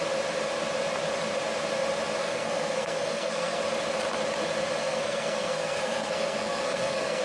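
Steady background hiss with a constant mid-pitched hum. Two faint clicks come about two and a half and four seconds in, as a small screwdriver works the screws on the laptop's back plate.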